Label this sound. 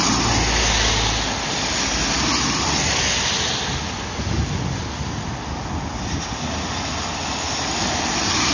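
car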